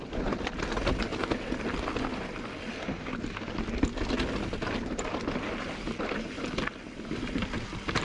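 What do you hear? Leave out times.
Mountain bike riding down a rocky trail: tyres crunching over loose rock, with the bike rattling and knocking over the rough ground and a steady low rumble throughout.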